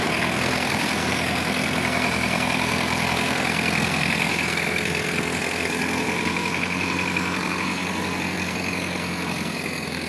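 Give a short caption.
Sonalika DI 750 tractor's diesel engine running steadily while it powers the hydraulic tipper raising the loaded trailer bed.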